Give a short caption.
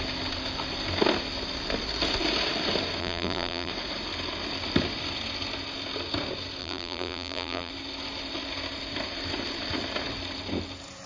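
Shark upright vacuum cleaner running over carpet covered in small debris, the bits crackling and rattling as they are sucked up over the steady motor hum.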